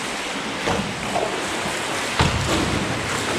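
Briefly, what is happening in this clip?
Fast, high river water rushing around a canoe and a bridge pier, a steady wash of water noise.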